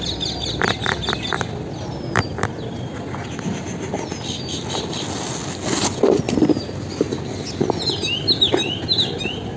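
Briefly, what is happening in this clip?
Small birds chirping outdoors in short downward-sweeping calls.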